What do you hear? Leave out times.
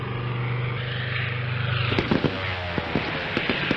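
A small engine running steadily at an even pitch.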